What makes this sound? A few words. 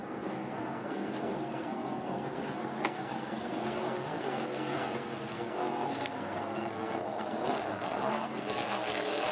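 powerboat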